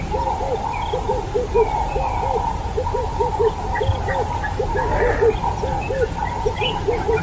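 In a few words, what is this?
bird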